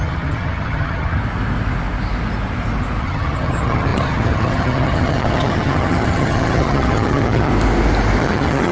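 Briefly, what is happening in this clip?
Road traffic on a wet road.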